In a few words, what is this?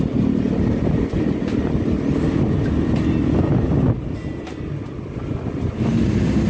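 motor scooter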